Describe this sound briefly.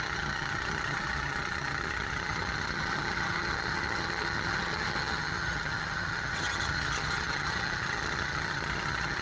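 A rental go-kart's small engine running at speed on a wet track under a steady rushing noise.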